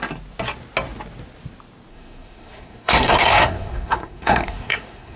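Large plastic board compass and set square knocking and clattering against the whiteboard tray as they are picked up: scattered clicks, a loud rattle about two and a half seconds in, then a few sharp clicks.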